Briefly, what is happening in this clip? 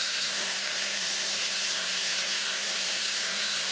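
Vacuum-driven Lego single-piston engine with a 3D-printed roots-style supercharger running at high revs: a steady buzzing hum over the rush of the vacuum's suction.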